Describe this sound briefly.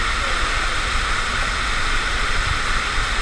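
Waterfall pouring into a plunge pool: a constant rush of falling water, with an unsteady low rumble underneath.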